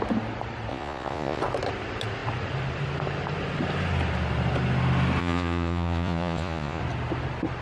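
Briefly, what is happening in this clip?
Yamaha XJ750 air-cooled inline-four engine running on a single Nibbi carburetor fitted to a homemade cast-aluminium intake manifold.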